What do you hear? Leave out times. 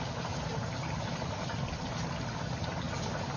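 Water running from a kitchen faucet into a stainless steel sink as something is rinsed under it, over a steady low hum, with a few light knocks.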